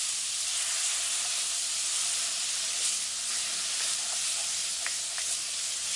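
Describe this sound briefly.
Onion, tomato and chopped pepper sizzling in olive oil in a metal pan as a steady hiss, stirred with a wooden spoon.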